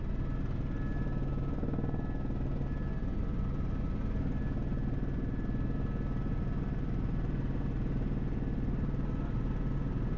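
Helicopter in steady flight heard from inside the cabin: a loud, even drone of engine and rotor with thin steady high-pitched whining tones on top.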